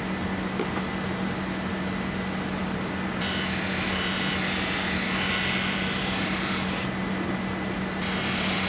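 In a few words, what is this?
grinding wheel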